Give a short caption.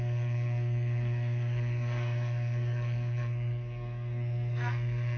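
Electric hair clipper running with a steady low buzzing hum while its blade is worked through a thick pigtail of hair.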